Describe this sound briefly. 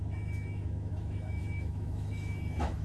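Bus engine idling at a stop, heard from inside the passenger cabin as a steady low hum.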